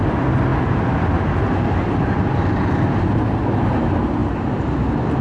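Steady city traffic noise, a continuous even hum of road vehicles with no single event standing out.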